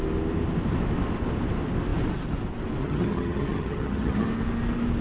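Motorcycle engine running at cruising speed with wind and road noise, its note climbing slowly in the second half.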